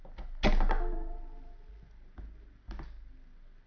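A LAN Turtle USB network adapter being handled and plugged into a USB cable on a desk: a sharp thunk just under a second in, a low rumble that fades, and two smaller knocks later on.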